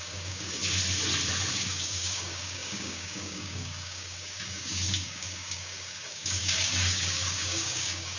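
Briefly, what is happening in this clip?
Oil heating in a kadhai over a gas burner.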